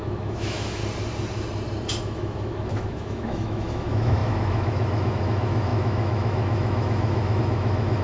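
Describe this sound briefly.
JR Shikoku 1000 series diesel railcar's engine running with a steady low hum.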